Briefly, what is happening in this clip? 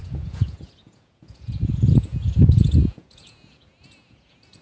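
Felt-tip marker writing on a whiteboard.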